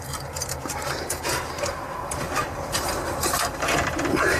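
Scattered light clicks and knocks of a metal retaining strap and air filter canister being handled and pushed into place, with one sharper click about three and a half seconds in. A steady low hum runs underneath.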